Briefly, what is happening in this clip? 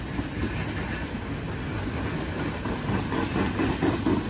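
Freight train tank cars rolling past, their steel wheels rumbling and clicking over the rail joints in an unbroken stream, swelling a little now and then as the cars go by.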